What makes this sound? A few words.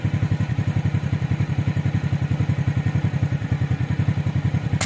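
air rifle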